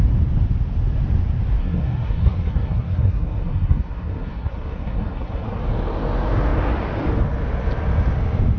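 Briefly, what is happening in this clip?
A car driving along a road: a steady low rumble of wind buffeting the microphone and road noise.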